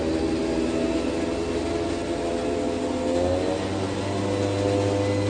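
A motor running steadily, its pitch shifting a little and a deeper hum coming in about three and a half seconds in.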